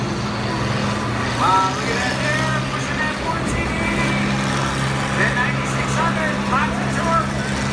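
Diesel engines of several combine harvesters running at a steady speed, a continuous low hum, with crowd voices over them.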